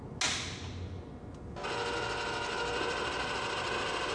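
A sharp click as the MIG welder's power switch is flipped on, then, about two seconds in, the welder's wire-feed drive motor starts a steady mechanical whir, feeding steel welding wire up the torch line.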